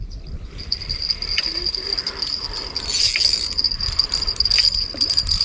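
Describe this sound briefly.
Spinning reel being cranked to bring in a hooked small striped bass.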